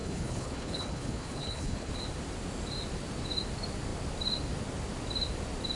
Recording near where the Council Bluff Trail crosses a shut-in tributary of the Black River
Missouri, United States of America, 8 November